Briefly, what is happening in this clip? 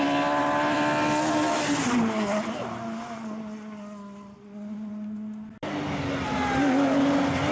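Rally car engines at full throttle on a tarmac stage. One car pulls hard.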